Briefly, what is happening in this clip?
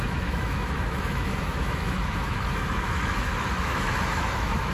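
Road noise inside a moving car at highway speed: a steady low rumble of tyres and engine that swells a little a few times.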